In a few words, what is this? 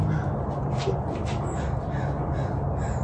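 breathing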